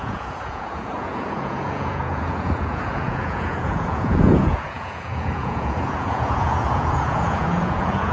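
Road traffic noise: cars running along the road beside an open parking lot, a steady rush with a low engine rumble. About halfway through there is a brief, louder low rush.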